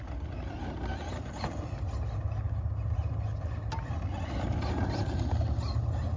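Traxxas Mudboss electric RC dirt-oval car driving laps on a dirt track: its motor and tyres on loose dirt are heard over a steady low rumble, with a few faint clicks.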